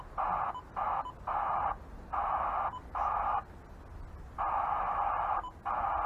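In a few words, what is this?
scanner radio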